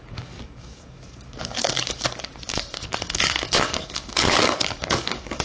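Plastic wrapper of a 2019 Topps Archives baseball card pack crinkling as it is torn open. A dense run of crackles starts about one and a half seconds in.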